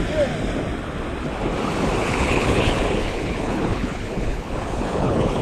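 Sea surf washing up a sandy beach, a steady hiss of waves that swells about two seconds in, with wind on the microphone.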